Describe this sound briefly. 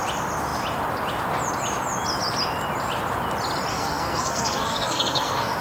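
Birds chirping in many short, high calls over a steady background hiss, with faint footsteps through grass.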